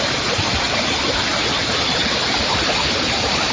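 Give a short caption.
Fast shallow stream rushing over rocks below a waterfall: a steady rush of water.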